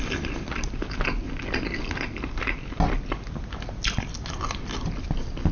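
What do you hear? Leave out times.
Close-miked chewing and slurping of angel hair pasta: wet mouth sounds with many sharp clicks scattered throughout.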